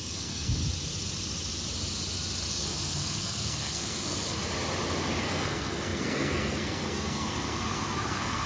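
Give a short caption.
Annual cicadas buzzing steadily in a continuous high chorus.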